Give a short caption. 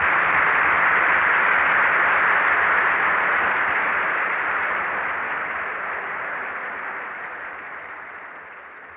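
Audience applause heard through an old, hissy 1936 radio broadcast recording.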